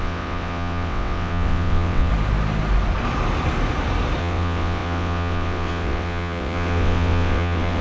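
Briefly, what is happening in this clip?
Road traffic: motor vehicles passing with a low engine rumble that swells and fades.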